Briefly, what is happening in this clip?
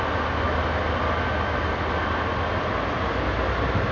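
Diesel railcar engines running.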